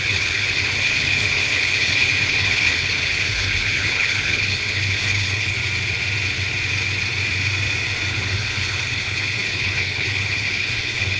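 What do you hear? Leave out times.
Snowmobile running steadily at trail speed, heard from a camera mounted on the machine itself: an even engine drone with a faint whine that wavers slightly in pitch.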